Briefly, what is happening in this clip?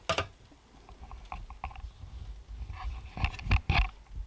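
Light clicks and taps of handling on a small sluice box: fingers picking through wet gravel and small stones on its rubber riffle matting. The taps are scattered.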